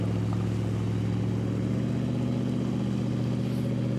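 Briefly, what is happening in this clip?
Land Rover Discovery's Rover V8 engine, with a tuned camshaft and remap, held at high revs under load as the truck churns through deep mud on 37-inch Super Swamper Bogger tyres, wheels spinning and spraying mud.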